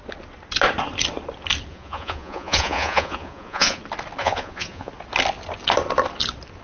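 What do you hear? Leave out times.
Close-miked eating.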